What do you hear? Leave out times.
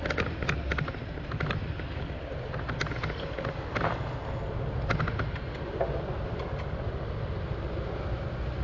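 Urban street background noise.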